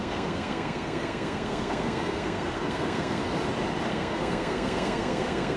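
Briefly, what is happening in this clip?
New York City subway 7 train of R188 cars moving along the station platform, a loud steady rumble of wheels and traction motors.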